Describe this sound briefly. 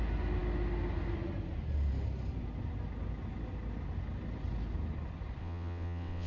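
Scania L113CRL bus heard from inside the passenger cabin while under way: the rear-mounted 11-litre six-cylinder diesel runs with a heavy rumble and a faint whine that slowly falls in pitch.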